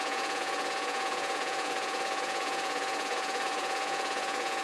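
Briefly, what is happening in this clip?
Small model steam train running steadily: a constant whine over an even mechanical hiss, with no change in pace.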